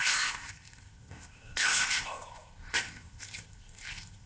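A spoon stirring saucy macaroni and mince in a baking tray: a few separate wet, squelching scrapes, the loudest right at the start and about two seconds in.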